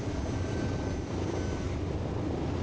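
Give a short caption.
B-17 Flying Fortress's four Wright R-1820 Cyclone radial engines running steadily at taxi power, heard from inside the bomber's nose as it taxis.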